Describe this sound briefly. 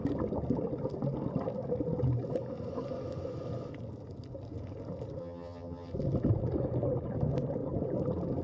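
Underwater scuba breathing.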